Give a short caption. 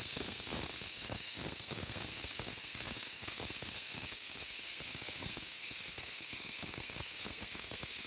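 Egg and brinjal masala gravy sizzling hard in an aluminium pan: a loud, steady hiss.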